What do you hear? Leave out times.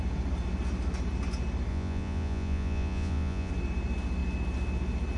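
Fire trucks' diesel engines running steadily at the scene, a constant heavy hum.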